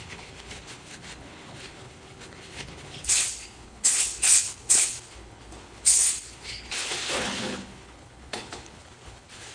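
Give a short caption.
Two-part epoxy being dispensed and mixed: a handful of short hissing squirts from pump-top resin jugs, scattered knocks.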